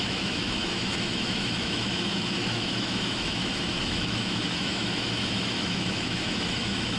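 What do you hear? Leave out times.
Steady low machine hum over a constant hiss, unchanging throughout.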